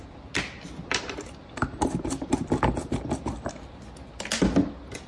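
Fingernails tapping on a phone's touchscreen: an irregular run of light clicks, with a louder cluster of taps about four seconds in.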